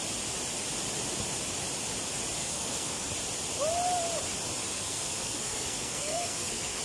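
Steady rushing of a waterfall pouring into its plunge pool, with two short faint calls, one about four seconds in and another a little after six seconds.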